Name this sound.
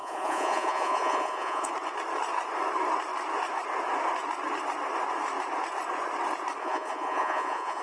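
steam locomotive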